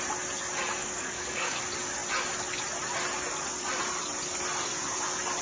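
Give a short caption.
Steady high-pitched insect drone that never changes, with faint scattered scuffs beneath it.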